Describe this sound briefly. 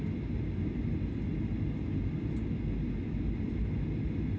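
Cabin noise inside a Boeing 737-800 taxiing: the CFM56-7B engines' steady low rumble at taxi power with a faint steady whine, and occasional light clicks.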